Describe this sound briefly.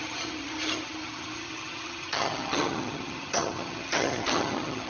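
Sharp knocks as ceramic wall tiles are tapped into place.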